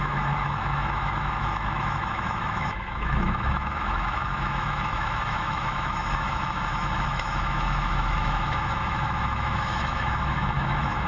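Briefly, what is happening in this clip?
Piper J3 Cub's Continental C-90 four-cylinder air-cooled engine running steadily at low taxi power.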